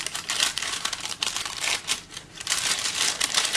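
Translucent paper gift bag crinkling and rustling as hands peel off its sticker seal and unfold it open. The crackling is continuous, with a brief lull about two seconds in.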